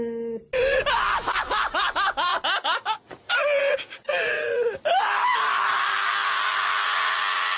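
Dog screaming while being restrained for a vet examination: a quick string of high screams, each rising and falling in pitch, then one long sustained scream that cuts off suddenly near the end.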